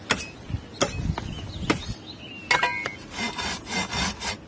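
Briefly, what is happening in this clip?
Stainless steel grinder parts being handled and fitted together.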